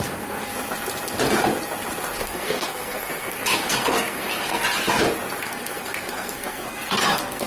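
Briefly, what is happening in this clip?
A frying pan of oil heating on a gas burner, with scattered light clicks and knocks of the pan being handled and swirled.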